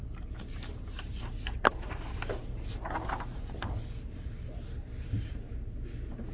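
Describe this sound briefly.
A sheet of paper rustling as it is lifted off a table and handled.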